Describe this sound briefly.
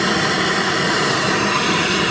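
Handheld gas blowtorch burning with a steady hiss as its flame is held on a burning paper piñata. The hiss keeps an even level throughout.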